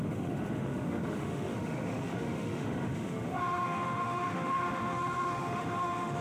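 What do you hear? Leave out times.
Passenger train running, with a steady rumble and wind rushing past the open carriage window.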